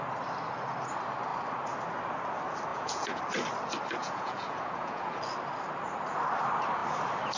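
A steady soft hiss with four sharp clicks close together about halfway through.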